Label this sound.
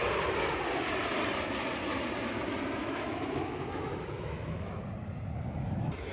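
airplane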